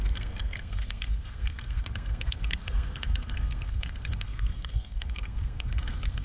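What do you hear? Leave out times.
Bicycle ride noise: wind buffeting the microphone in a steady low rumble, with many small clicks and crackles from the moving bike.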